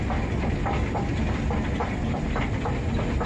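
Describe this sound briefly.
Steady low rumble of escalator machinery and station ventilation in a large underground hall.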